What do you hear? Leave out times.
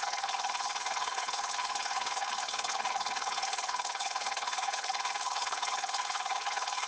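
Toy live-steam stationary engines with oscillating cylinders running steadily: a fast, even chuffing clatter with a steam hiss.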